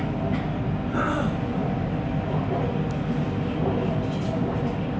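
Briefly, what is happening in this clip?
MRT Kajang Line train running along an elevated viaduct, heard from inside the front car: a steady rumble of wheels on rail under a constant hum.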